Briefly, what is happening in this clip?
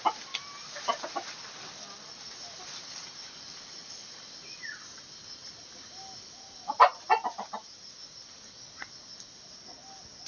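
Chickens clucking: scattered short clucks.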